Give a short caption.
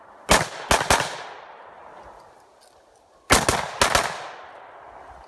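Rapid rifle fire on an IPSC practical-shooting course: shots in quick pairs and threes, each with a rolling echo that dies away before the next group.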